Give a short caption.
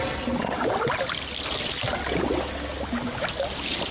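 Oars working an inflatable dinghy through duckweed-covered still water.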